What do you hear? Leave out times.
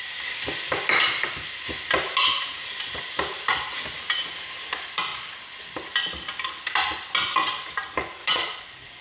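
Wooden spoon stirring chopped tomato into frying onions and spices in a stainless steel pot.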